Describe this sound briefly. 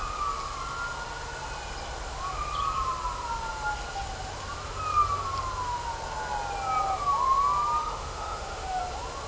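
Distant emergency-vehicle sirens wailing.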